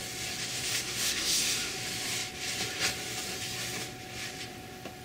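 A cloth wiping across the sanded, oil-painted top of a wooden speaker box: soft rubbing swishes that swell and fade with each stroke.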